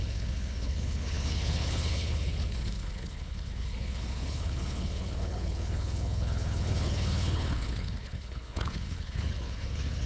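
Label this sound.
motorcycle engine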